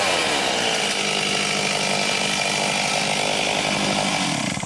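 Chainsaw running hard and cutting into a fallen tree trunk. Its engine note sags as the chain bites in over the first second, holds steady, then eases off near the end.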